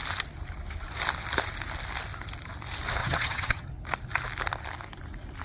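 Footsteps in sneakers crunching and crackling through dry fallen leaves, twigs and acorns, with short pauses between steps.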